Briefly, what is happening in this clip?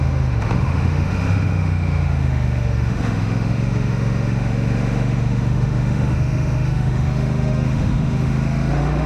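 Royal Enfield Super Meteor's 648cc parallel-twin engine running while the motorcycle is ridden.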